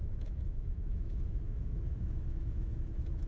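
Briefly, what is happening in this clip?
An RV driving at road speed, heard from inside the cab: a steady low rumble of engine and road noise, with a faint hum that comes and goes.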